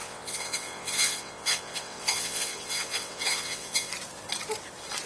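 A small metal hand trowel scraping and digging into soil: an irregular run of short scrapes and clinks, several a second.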